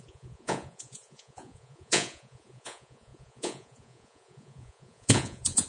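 Plastic twisty puzzles being handled and set down on a desk mat: a handful of separate clicks and knocks, the loudest about two and five seconds in.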